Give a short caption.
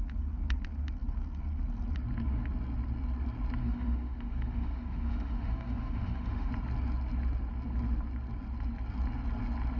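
Wind rushing over a bike-mounted action camera's microphone while a road bike rides at about 30 to 45 km/h, a loud steady low rumble with the hiss of tyres on the road beneath it.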